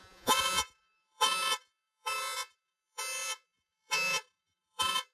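A pair of chrome-faced 12 V dual-tone car horns sounded in six short, loud blasts, about one a second, as their wires are touched to power. Each blast sounds both tones together. A short rush of noise comes before the first blast.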